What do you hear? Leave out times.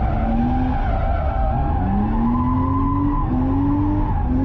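BMW E30's M50B25 non-VANOS straight-six being driven hard, heard from on board.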